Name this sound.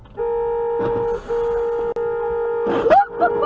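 car horn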